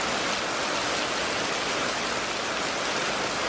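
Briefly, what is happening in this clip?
Steady rain falling on a wet paved street and its puddles: an even, unbroken hiss of drops splashing on the water-covered surface.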